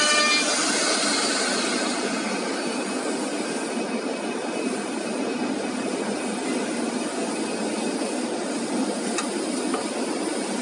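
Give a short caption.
Three-head CNC router's spindle running as its bit routes grooves into an MDF board: a loud, steady whirring and cutting noise with a few steady whining tones.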